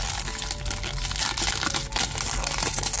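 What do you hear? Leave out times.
Foil wrapper of a Pokémon Scarlet & Violet booster pack crinkling and tearing as it is worked open by hand: dense crackling.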